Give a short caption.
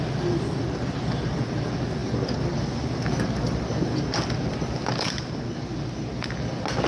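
Shopping cart being pushed across a hard store floor.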